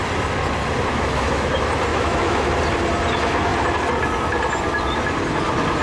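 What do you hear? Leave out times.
Heavy earthmoving machinery running steadily: a dense diesel engine noise with a faint whine above it.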